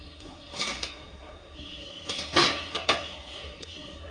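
Stainless-steel kitchen vessels and a steamer plate knocking and clinking a few times as they are handled, the loudest knock about two and a half seconds in, over a low steady hum.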